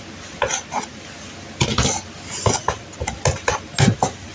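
A palette knife working acrylic paint on the painting: irregular light taps and short scrapes, with a sharper tap about four seconds in.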